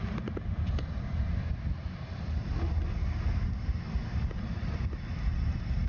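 Low rumble of wind buffeting the microphone over the fading sound of a receding freight train's last cars, with a few faint clicks about half a second to half a second in.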